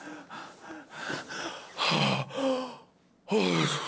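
A young man gasping and sighing in several separate breaths, the loudest one near the end after a brief silence.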